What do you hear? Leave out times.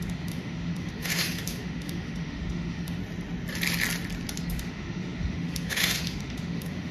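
Piping bag being squeezed to push stiff cookie dough through the nozzle into rosettes on a baking tray.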